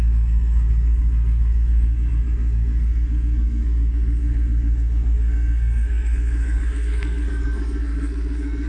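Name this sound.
car engine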